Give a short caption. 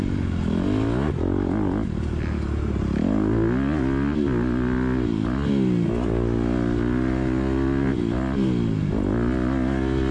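Honda CRF250 motocross bike's four-stroke single-cylinder engine under hard riding, its revs climbing and dropping back over and over with throttle and gear changes.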